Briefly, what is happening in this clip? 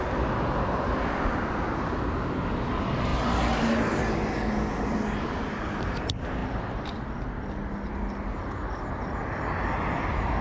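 Steady outdoor road-traffic noise.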